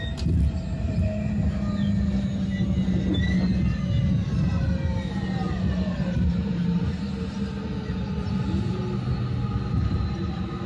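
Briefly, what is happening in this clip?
Tokyu 5050 series train's Hitachi IGBT-VVVF inverter and totally enclosed traction motors, heard from inside the car: the inverter whine falls steadily in pitch as the train slows into a station.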